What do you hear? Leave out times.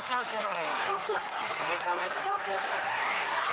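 Basketball dribbling on a hardwood gym floor during live play, under constant overlapping shouts and chatter from players, coaches and spectators in a large echoing gym.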